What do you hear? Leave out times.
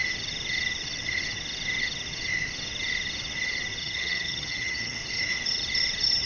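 A night chorus of crickets and other insects calling in steady pulsed trills at several pitches.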